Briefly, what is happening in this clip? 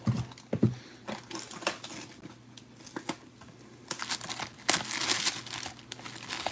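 Hands tearing open trading-card packs, cardboard and plastic wrapper, with crinkling and rubbing of the packaging.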